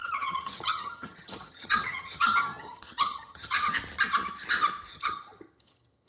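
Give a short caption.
Boston terrier puppy throwing a tantrum over a treat ball held out of reach.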